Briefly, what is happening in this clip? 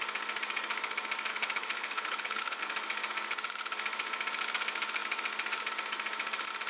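A small motor running steadily: an even mechanical whir with a constant hum, unchanging throughout.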